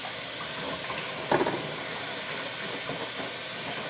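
Kitchen tap running steadily into the sink during dishwashing, a constant hiss of water.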